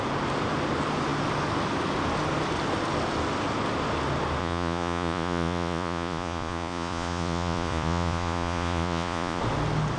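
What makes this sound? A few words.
boat engine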